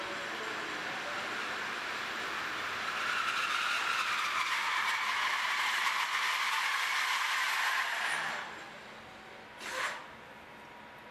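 NS 'Plan' (Mat '64) electric stopping train braking into the platform. Its brakes squeal with a rising screech for several seconds, which cuts off abruptly as the train halts about eight seconds in. A short hiss of air follows about a second and a half later.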